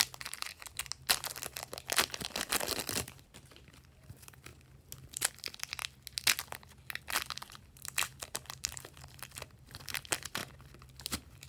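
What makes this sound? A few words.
plastic wrapper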